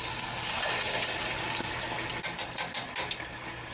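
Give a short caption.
Chicken wings deep-frying in a pot of hot oil.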